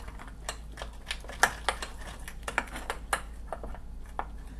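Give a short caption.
Metal spoon beating wet besan batter in a dish, clicking and tapping rapidly against the dish.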